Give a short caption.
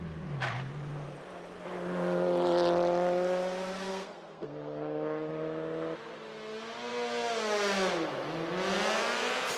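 Subaru WRX STI rally car's turbocharged flat-four engine revving hard through the gears as it passes by several times at speed.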